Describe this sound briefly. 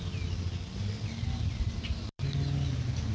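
Small birds chirping in short, repeated falling calls over a steady low rumble.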